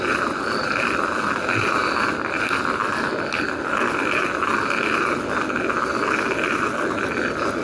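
Steady riverside outdoor ambience: a continuous hiss with a faint, pulsing chirring chorus. There are a couple of small clicks in the first half.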